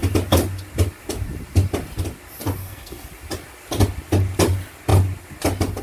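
A child beatboxing: mouth-made drum sounds in a quick, uneven rhythm of low thumps and sharp clicks.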